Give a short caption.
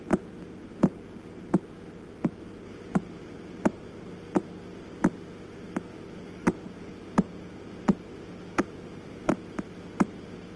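Radio signal of the pulsar PSR B0329+54 played as sound.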